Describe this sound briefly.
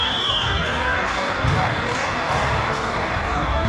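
Echoing sports-hall din of players' voices, with a volleyball bouncing on the wooden floor in several low thumps.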